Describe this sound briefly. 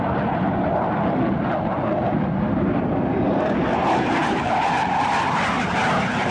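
Jet noise from a US Navy F/A-18 Hornet's two engines as it flies past in a banking turn: a loud, steady rush that grows louder and harsher.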